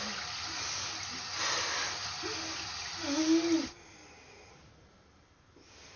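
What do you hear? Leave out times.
A woman retching over a toilet bowl: heavy gasping breaths.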